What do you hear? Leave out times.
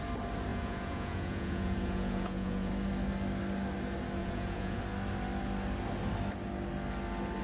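Multi-blade rip saw and sawmill machinery running steadily: a constant mechanical din with several whining tones.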